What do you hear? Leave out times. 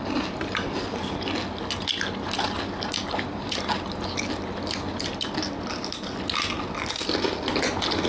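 Irregular wet smacks and clicks of people chewing soft, syrup-soaked rasgulla and pantua sweets.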